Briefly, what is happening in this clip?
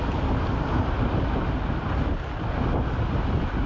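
Steady wind buffeting the microphone of a GoPro Hero 10 action camera moving at about 14 mph, a loud rushing noise heavy in the low end.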